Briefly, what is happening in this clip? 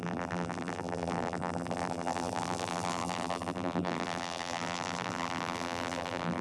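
Embraer E175 regional jet on final approach with gear down, passing low and close.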